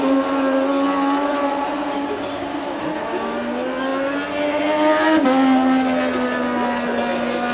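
Racing motorcycle engines running at high revs on the circuit, a steady high-pitched engine note that climbs slightly and then drops sharply about four and a half seconds in as a bike passes.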